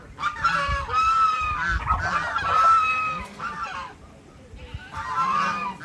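Domestic geese honking repeatedly, several birds calling over one another, with a short lull about three and a half seconds in before the honking starts again.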